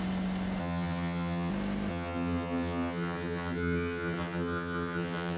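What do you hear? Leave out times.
Sport motorcycle engine running at highway speed, with wind noise on the microphone.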